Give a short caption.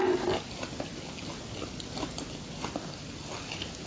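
A person chewing crunchy food close to the microphone.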